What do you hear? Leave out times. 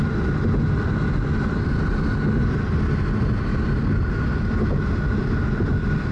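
Steady road and engine noise inside a moving car: a low rumble with a faint, steady whine above it.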